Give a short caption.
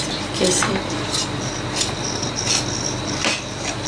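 A chef's knife scraping and ticking against a steel ruler as it cuts through rolled pastry dough.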